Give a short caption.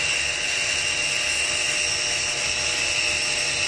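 Jet 18-inch 3 hp bandsaw running steadily, with two brief knocks.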